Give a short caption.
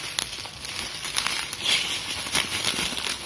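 Bubble wrap and plastic wrapping crinkling and crackling as hands handle and peel it off a package, irregular throughout.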